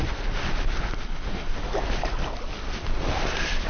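Water splashing in uneven bursts as a hooked bass thrashes at the surface beside the boat, with wind rumbling on the microphone.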